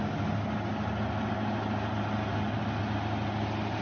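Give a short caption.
A heavy truck's diesel engine idling, loud and steady.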